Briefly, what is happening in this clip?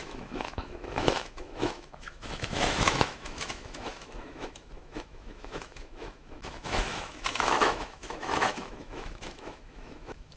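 Packed shaved ice being bitten and chewed close to the microphone.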